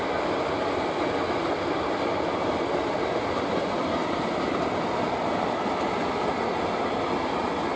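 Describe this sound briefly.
Freight train wagons (tank cars, covered and open goods wagons) rolling past on the track: a steady rumble of wheels and running gear, with thin ringing tones of wheel squeal over it.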